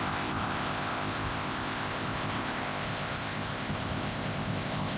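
Steady, even rushing noise of heavy ocean surf breaking on the beach.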